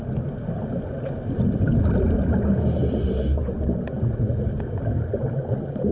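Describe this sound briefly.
Scuba regulator breathing heard underwater.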